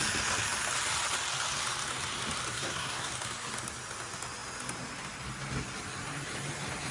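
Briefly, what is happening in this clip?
Model train (a steam-outline locomotive hauling coaches) running on its track: a steady rushing rattle of wheels on rail with a low motor hum underneath, swelling and fading several times as the train comes nearer and moves away.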